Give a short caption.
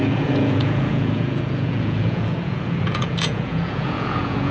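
A steady low engine-like hum that slowly fades, with a few sharp metallic clicks as a socket extension works the through-bolts of a car alternator's housing.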